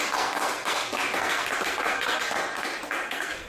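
A crowd applauding, a dense patter of many hands clapping that eases off near the end.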